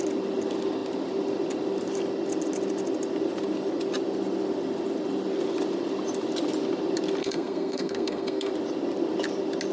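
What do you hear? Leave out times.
Scattered light clicks and taps of connectors, fittings and a screwdriver being handled while refitting parts on top of a diesel engine, over a steady low hum.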